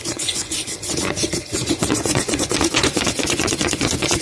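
Crayon scribbled rapidly back and forth on paper laid over a leaf, making quick scratchy strokes for a leaf rubbing. The strokes get denser and louder from about a second in.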